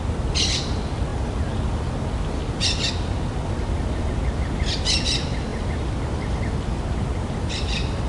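A small bird chirping: four short calls, each a quick cluster of high chirps, spaced about two to three seconds apart, over steady background noise.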